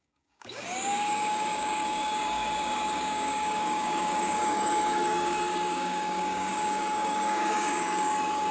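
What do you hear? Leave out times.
Scattered light clicks and knocks.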